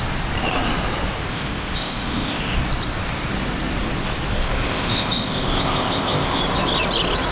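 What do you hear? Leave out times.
Small songbirds chirping and trilling in short, repeated phrases, over a low steady rumble.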